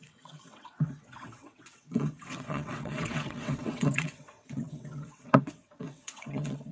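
Sea water sloshing and lapping against the hull of a small outrigger boat in uneven surges, with a few sharp knocks; the loudest knock comes about five and a half seconds in.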